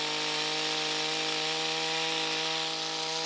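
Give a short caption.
Stihl HL45C hedge trimmer's small petrol engine running steadily at high revs.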